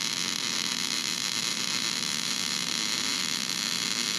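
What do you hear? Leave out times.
Electric arc welding on steel plate: a steady crackling hiss with a low machine hum underneath.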